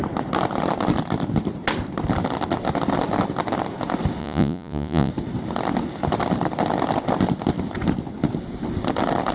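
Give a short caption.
Fireworks display: a dense, continuous barrage of aerial shells going off, with overlapping bangs, booms and crackling and no pause between them.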